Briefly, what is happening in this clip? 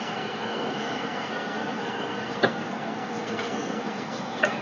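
JR East E233-series commuter train standing at a station, its onboard electrical equipment giving a steady hum made of several tones. A few light clicks.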